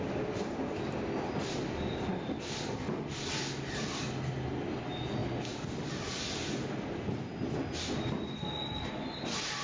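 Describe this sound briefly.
Stockholm Metro C14 car riding on the rails with its traction motors disabled: a steady rumble of wheels and running gear heard from inside the car, broken by several short bursts of high hiss.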